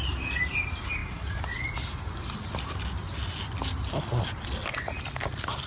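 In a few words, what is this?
dog chewing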